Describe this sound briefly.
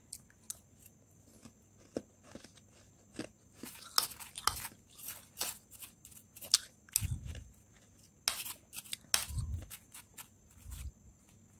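Powdery freezer frost crunching as it is chewed and scooped with a metal spoon.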